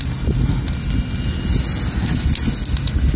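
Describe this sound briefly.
Wood fire crackling in a fire pit, with scattered sharp pops, over a steady low rumble.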